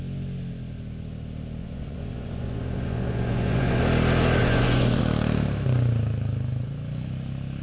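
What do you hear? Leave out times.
ATV engine driving past on a sand trail.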